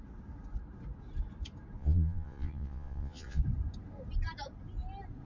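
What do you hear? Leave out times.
Road noise inside a car cruising on a highway: a steady low rumble of tyres and engine.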